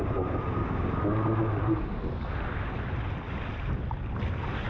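Jet ski engine running at low throttle with water wash. Its pitched note fades after about two seconds as the ski slows toward shore, leaving splashing water and wind noise.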